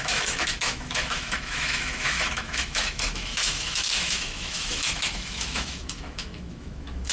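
High-tack transfer mask being peeled off the backing paper of patterned heat-transfer vinyl. A run of irregular crackling clicks as the adhesive lets go, with a longer rasping stretch about one and a half to three and a half seconds in.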